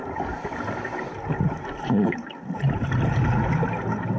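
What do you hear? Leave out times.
Scuba diver breathing through a regulator underwater.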